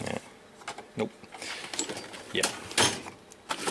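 Steel Craftsman tool-chest drawers being shut and pulled open, with several metal clatters and scrapes of the drawers on their slides and of loose cutters and bits shifting inside.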